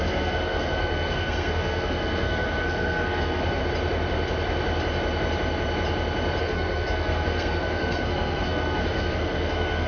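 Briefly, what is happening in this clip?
Diesel locomotive engine running steadily, a constant low hum with a steady whine above it, as bilevel commuter cars roll slowly past on the track.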